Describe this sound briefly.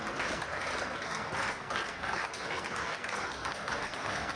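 Many people clapping hands in steady, sustained applause: a line of police officers and railway staff applauding on a station platform.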